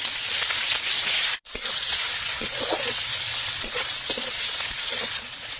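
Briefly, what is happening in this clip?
Sliced onions sizzling loudly in hot oil in a steel kadai as they go in, stirred with a spatula that scrapes and taps against the pan.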